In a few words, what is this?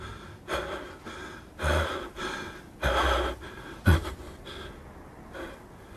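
breathing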